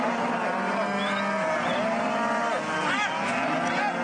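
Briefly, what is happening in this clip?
A herd of cattle bawling, many moos overlapping at once.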